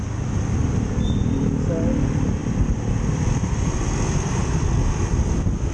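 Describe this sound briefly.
Motorcycle engine running while riding through town traffic, with wind and road rumble on the microphone.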